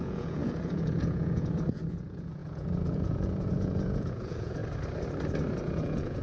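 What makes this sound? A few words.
motorcycle engine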